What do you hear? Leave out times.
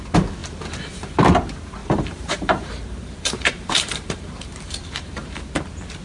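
Knocks and clunks of a Himiway Cruiser fat-tyre e-bike being lifted and worked into a van's side doorway.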